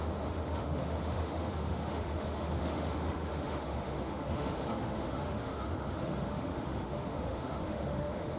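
Steady road rumble heard inside a moving vehicle's cabin, with heavy rain hissing on the roof and windshield.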